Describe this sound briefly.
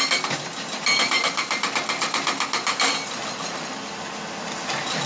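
Diesel construction machinery running at a demolition site.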